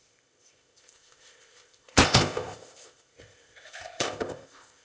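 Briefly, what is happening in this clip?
Automatic-transmission parts put down on a steel workbench.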